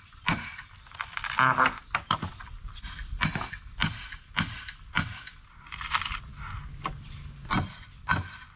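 Claw hammer striking a steel pry bar to knock old wooden fence boards loose, each blow a sharp ringing clank. The blows come in two runs at about one and a half a second, with a pause in the middle, and a few short squeals between them.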